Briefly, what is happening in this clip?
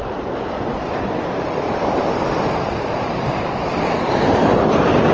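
Sea waves washing on the shore, with wind buffeting the microphone.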